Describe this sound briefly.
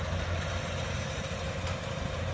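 Kubota DC-105X combine harvester's diesel engine running steadily as it harvests rice, growing slightly fainter as the machine moves away.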